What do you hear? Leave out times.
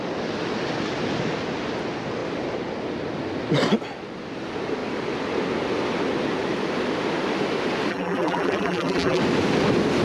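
Ocean surf washing and breaking over jetty boulders, a steady rush that swells and eases.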